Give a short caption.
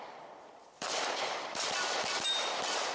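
Strings of rapid pistol shots, in about five bursts with short pauses between, with steel plate targets ringing with a clang as they are hit.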